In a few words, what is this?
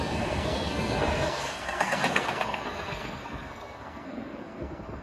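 train horn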